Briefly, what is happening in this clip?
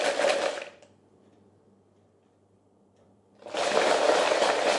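Cast lead .30-calibre bullets rattling and tumbling around inside a plastic bucket as it is swirled by hand, coating them with liquid bullet lube.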